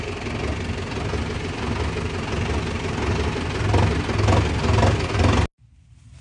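Tractor diesel engine running under way, heard through its New Holland exhaust silencer, a steady low rumble that swells a little about three and a half seconds in. It cuts off suddenly near the end, leaving only a faint background.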